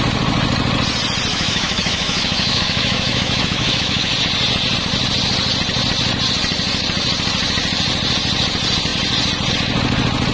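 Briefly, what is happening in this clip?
Homemade belt-driven circular saw ripping a coconut-palm log lengthwise, its drive engine running steadily under a constant load.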